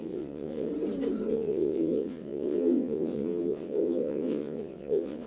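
Domestic pigeons cooing, several low wavering coos overlapping without a break, as a cock pigeon circles and bows to a hen in courtship.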